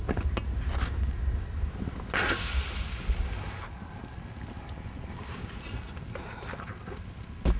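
Small wood fire crackling under a domed metal griddle (saj) as thin flatbread dough is stretched and laid on it to bake. There is a brief hiss about two seconds in and a cluster of sharper snaps near the end.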